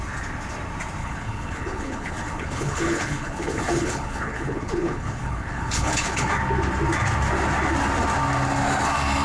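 Pigeons cooing in low, repeated calls while they bathe, with splashes and wing flaps in a shallow basin of water from about six seconds in. A rumble with a steady hum builds over the last few seconds and is the loudest thing by the end.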